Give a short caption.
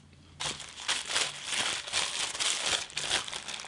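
Close-miked eating: sparse chewing, crunches and clicks as fries and spoonfuls of vanilla Frosty are eaten.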